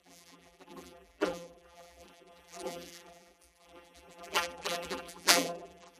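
A door being opened and shut, with a few scattered knocks and scrapes of movement in a small tiled room.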